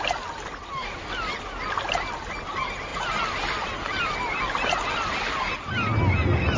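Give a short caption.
Seagulls calling over and over above a steady wash of ocean surf.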